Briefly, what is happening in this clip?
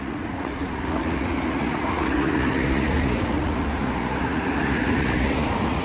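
Road traffic on a city street.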